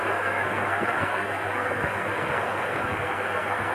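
Steady background noise picked up by a phone's microphone, an even hiss with a low hum under it, cutting off suddenly near the end.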